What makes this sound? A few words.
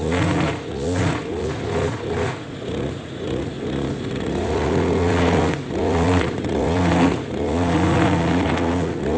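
brushcutter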